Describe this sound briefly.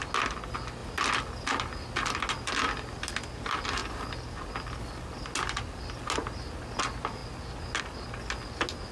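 Babylon snail shells clattering against a nonstick wok and each other as a spatula stirs them.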